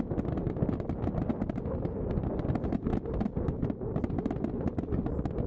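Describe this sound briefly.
Fireworks display at full barrage: many shells bursting at once, their bangs and crackles merging into one unbroken din with no pauses.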